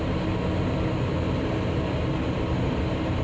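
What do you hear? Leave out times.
Mitsubishi Nexiez-MRL traction elevator car travelling upward at about 1 m/s, heard from inside the car: a steady, even hum and rush of the ride.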